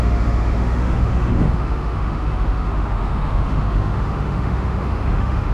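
Diesel engines of a line of farm tractors running close by as they drive slowly past, with a short rising engine note about one and a half seconds in.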